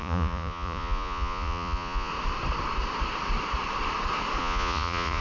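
Sea water rushing and splashing around the fisherman, with wind buffeting the microphone in gusts; the rush swells louder about five seconds in.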